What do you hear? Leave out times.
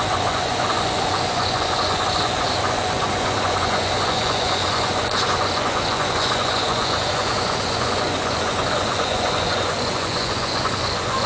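Crickets singing at night, a steady run of high, pulsing trills, over a faint low hum.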